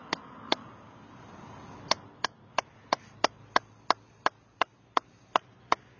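Hands clapping in a steady rhythm, about three sharp claps a second, with a pause of about a second and a half near the start. The clapping is done to call fish up to the water's edge.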